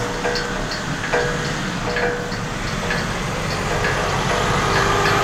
Utena, Lithuania, flag poles in wintery wind
Quarantine town. Winter and snow. Flag poles playing in the wind.